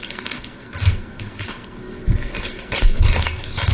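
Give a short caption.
Foil trading card pack wrapper crinkling as it is handled and torn open, in irregular crackles throughout.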